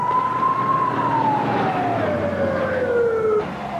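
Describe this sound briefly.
Ambulance siren wailing: one slow rise and a long fall in pitch.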